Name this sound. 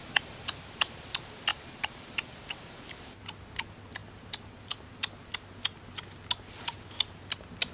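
clicking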